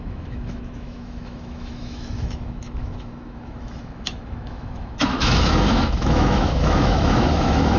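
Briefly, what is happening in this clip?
1985 BMW R80 G/S Paris-Dakar's air-cooled boxer twin cold-started on choke: a few clicks first.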